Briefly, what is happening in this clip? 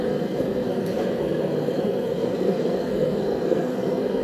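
Forge running, a steady, even rushing noise that does not change, while blade steel is heated for annealing.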